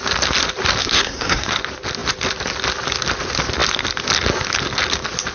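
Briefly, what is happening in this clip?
Continuous irregular rustling and crinkling with many small clicks, made by hands handling a dark fabric pouch and cards.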